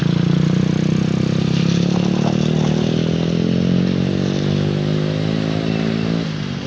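A vehicle engine running hard at high revs, its pitch edging slightly upward, then dropping away suddenly about six seconds in.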